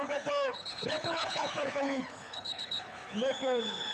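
A man's voice on loudspeaker commentary, with high whistle blasts over it: a short one about a second in, another near the middle, and a long whistle that rises in pitch and then holds steady near the end.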